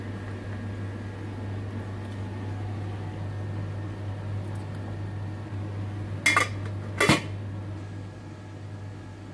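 A stainless steel stockpot and its lid clank twice, two sharp metal knocks a little under a second apart, over a steady low hum.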